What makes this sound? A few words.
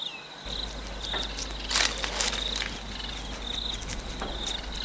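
cricket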